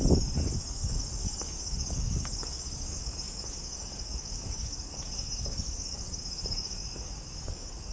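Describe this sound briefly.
Steady, unbroken high-pitched shrilling of insects. Low rumbling bursts.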